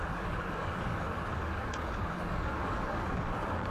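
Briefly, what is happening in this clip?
Steady road and tyre noise with engine hum inside a moving car, picked up by a dashcam, with a few dull thumps.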